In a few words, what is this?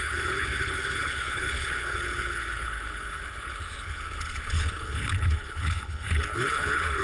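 snowmobile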